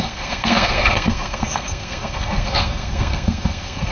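Footsteps and knocks on wooden dock boards while stepping from a boat onto the dock, the sharpest knocks about a second in, over a low steady rumble.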